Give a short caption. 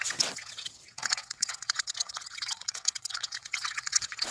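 A duck dabbling its bill in a shallow metal pan of water.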